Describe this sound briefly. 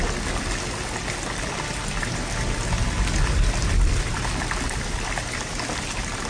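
Steady rain falling on a wet paved lane, with water pouring and trickling.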